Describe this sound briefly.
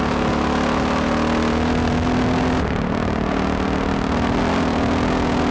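Honda XR dirt bike's single-cylinder four-stroke engine running hard, recorded on board the bike. The pitch rises and falls as the throttle is opened and shut, with short drops in revs several times.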